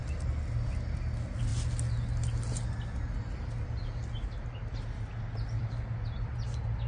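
A steady low rumble with scattered crackles and rustles of stiff pineapple leaves and dry mulch being handled. The crackles come mostly at the start and between about one and two seconds in.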